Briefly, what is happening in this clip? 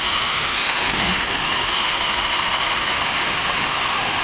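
Ryobi 18V brushed battery chainsaw cutting through a log: a steady electric-motor whine with the chain running through the wood.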